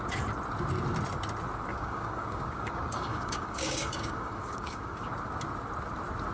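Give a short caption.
Dishes and utensils clinking and knocking against each other and a stainless steel sink as they are washed by hand, in about eight short clatters, over a steady hiss.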